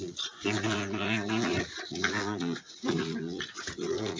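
Border collie puppies growling as they play fight: a run of low growls, each up to about a second long, with short breaks between.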